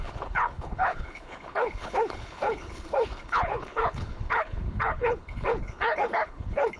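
Hunting dog barking repeatedly in short barks that each drop in pitch, about two to three a second and faster toward the end, typical of a dog baying a wild boar it has run down.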